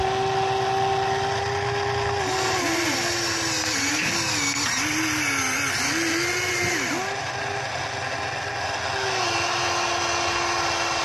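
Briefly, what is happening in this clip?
Electric motors of a Huina radio-controlled toy excavator whining as it works its boom, arm and bucket, the pitch dipping and rising as each movement starts and stops.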